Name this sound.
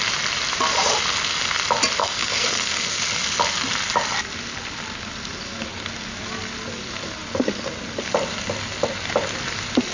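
frying vegetables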